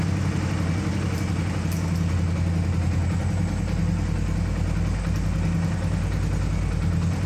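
Motorcycle engine running at a steady idle, loud and unchanging.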